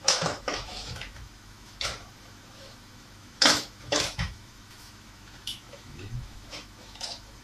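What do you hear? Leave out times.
Plastic clicks and scrapes of an RC truck's polycarbonate body shell and its body clips being handled and pulled free of the chassis: a string of irregular sharp clicks.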